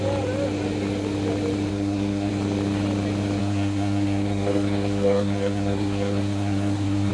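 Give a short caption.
Steady drone of a propeller jump plane's engines heard from inside the cabin: a constant, even low hum with no change in pitch or level.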